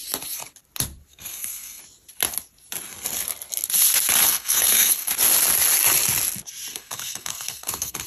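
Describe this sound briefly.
Unboxing an iPad Air 4: paper wrap tearing and crinkling, and sharp taps and clicks as the box and a folio case are handled. The sounds come in short bursts separated by brief silences.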